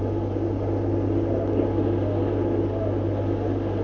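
Steady low hum and hiss on an old television broadcast audio recording, with no speech.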